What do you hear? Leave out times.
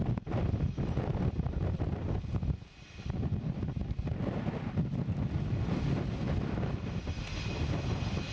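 The twin General Electric F404 jet engines of a McDonnell Douglas CF-18 Hornet run with a low rumble as the fighter rolls along the runway, with gusts of wind on the microphone.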